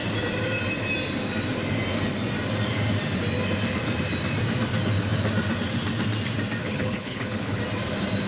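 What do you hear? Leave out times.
Double-stack intermodal freight cars rolling past: a steady, loud rumble and clatter of steel wheels on the rails, with thin high squealing tones from the wheels coming and going.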